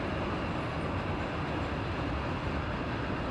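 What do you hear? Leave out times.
Freight cars of a long manifest train rolling past: steel wheels on the rails making a steady, unbroken rolling noise.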